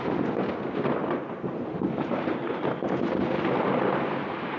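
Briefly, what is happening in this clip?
Many fireworks and firecrackers going off at once across a city.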